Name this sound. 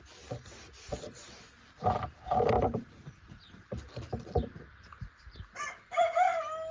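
rubbing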